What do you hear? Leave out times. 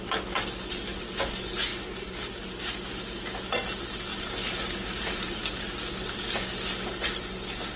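Seasoned textured soy frying in a pan with a steady sizzle while a plastic slotted spatula scrapes it out of a bowl and stirs it, giving scattered scrapes and clicks.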